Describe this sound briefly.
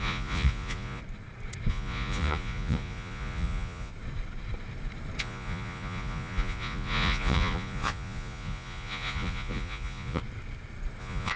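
Mountain bike rolling fast down a gravel trail: tyre noise and the rattle of the bike over the rough surface.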